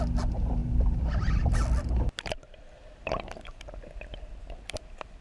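A small boat's outboard motor idling, a steady low hum with faint scattered clicks. About two seconds in, it gives way to quieter, muffled underwater sound with a few sharp clicks.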